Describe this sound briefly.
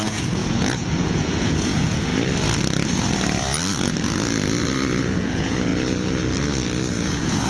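Motocross motorcycles racing on a dirt track, their engines revving continuously, the pitch rising and falling as the bikes accelerate and pass.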